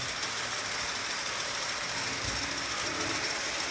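O-gauge model trains running on three-rail track: a steady whir of electric motors and gearing with the rolling of wheels on the rails.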